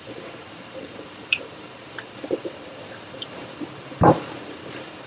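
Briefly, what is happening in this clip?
Thick white sauce being scraped with a spatula from a frying pan into a glass blender jug: soft squelching plops and scattered light clicks of the utensil.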